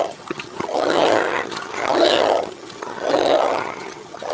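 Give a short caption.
Milk squirting into a pail as a cow is milked by hand.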